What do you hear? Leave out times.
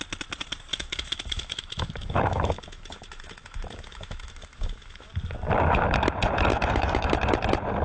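Paintball markers firing in rapid strings of shots.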